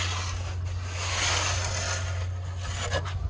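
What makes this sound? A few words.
oven peel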